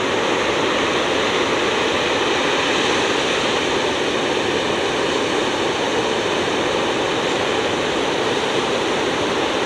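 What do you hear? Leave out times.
Ocean surf breaking along a beach, heard as a steady, even wash with no single wave crash standing out.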